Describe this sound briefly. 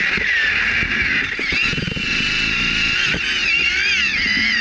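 Small electric gear motors of a sumo robot whining close up, the pitch rising and falling as the robot drives and pushes, over a low rumble of wheels on the plywood ring. Several sharp knocks come from the robots bumping.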